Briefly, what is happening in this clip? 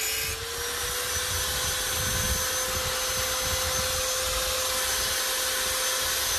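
A small high-speed power tool runs continuously with a steady whine.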